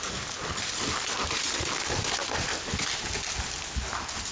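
Hoofbeats of a horse moving at a trot or canter on the sandy footing of an indoor riding arena: a run of dull thuds with small clicks, getting louder about one and a half seconds in as the horse comes nearer.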